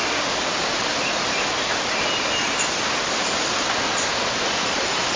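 Steady rushing of a mountain stream, with a few short, high bird chirps over it.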